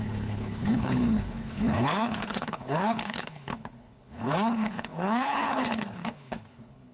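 Lamborghini Huracán's 5.2-litre V10 idling, then revved in several quick blips that rise and fall in pitch, with pops and crackles from the exhaust as the revs drop. The engine settles and quietens near the end.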